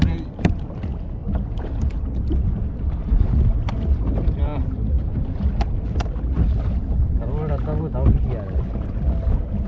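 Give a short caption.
Wind buffeting the microphone on a small open fishing boat at sea, a dense steady rumble, with water splashing about the hull.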